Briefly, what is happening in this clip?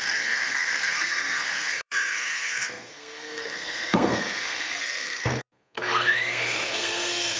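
Power miter saw cutting pine in several edited-together cuts that start and stop abruptly; in one, the saw's motor whine climbs as it spins up, holds through the cut and falls away as the blade winds down.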